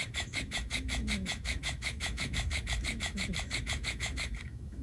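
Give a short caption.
Motorised flopping-fish cat toy running.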